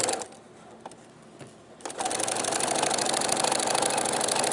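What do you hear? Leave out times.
Singer domestic sewing machine stitching through denim.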